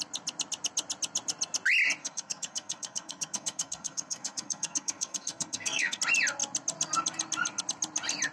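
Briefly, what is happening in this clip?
Cockatiel chicks begging as a parent feeds them: a fast, even rhythm of raspy pulses throughout, with short, louder squeaks now and then.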